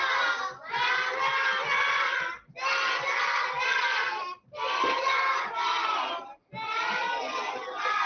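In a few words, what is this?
children chanting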